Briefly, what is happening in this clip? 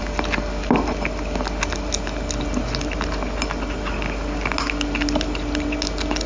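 Tabby kitten crunching and chewing dry cat kibble from a plate in irregular bites.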